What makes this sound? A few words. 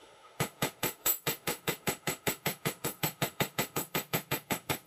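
hammer on anvil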